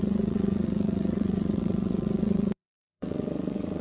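A small engine running steadily with a low, fast-pulsing hum; it cuts out abruptly for about half a second near the end and then carries on.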